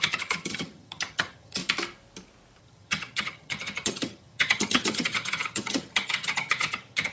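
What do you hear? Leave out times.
Typing at normal speed on a Gigaware K28 mechanical keyboard with clicky blue switches: rapid key clicks in runs, broken by short pauses.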